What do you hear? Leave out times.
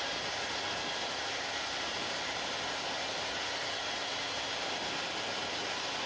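Panasonic hair dryer running steadily: an even rush of blown air with a faint steady whine from its motor, the rush changing a little a few times as the dryer is moved around the head.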